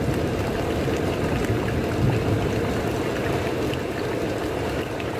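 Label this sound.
rain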